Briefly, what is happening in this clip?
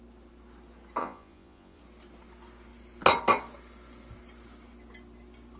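La Spaziale S1 Vivaldi II espresso machine's steam wand purged in two loud hissing blasts.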